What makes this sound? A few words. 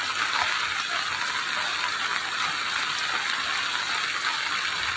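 rain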